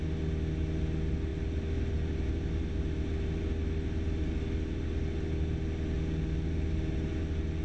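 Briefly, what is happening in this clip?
Single-engine light aircraft's piston engine and propeller droning steadily, heard inside the cockpit in flight.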